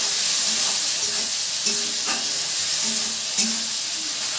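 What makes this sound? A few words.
frying food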